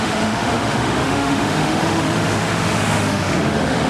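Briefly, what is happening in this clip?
BMW F10 M5's twin-turbo V8 through an aftermarket Akrapovic exhaust, driving past in city traffic.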